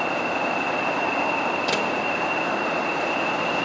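English Electric Class 40 diesel locomotive idling at a standstill, its 16-cylinder engine running steadily under the constant high whistle of its turbochargers. A short click about two seconds in.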